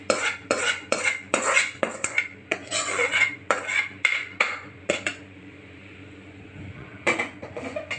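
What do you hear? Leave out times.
Metal spoon clinking and scraping against an aluminium kadai as tomato rasam is tipped out into a steel pot.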